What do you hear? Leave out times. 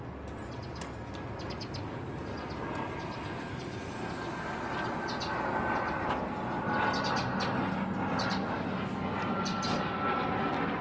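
Passing vehicle noise.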